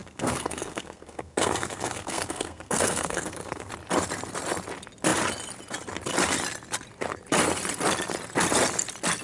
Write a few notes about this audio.
Metabolic Studio Sonic Division Archives: Walking on dry salt flat of Owens Dry Lake. Recorded with Zoom H4N